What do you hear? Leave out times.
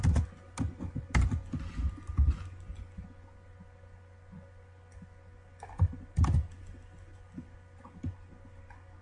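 Typing on a computer keyboard.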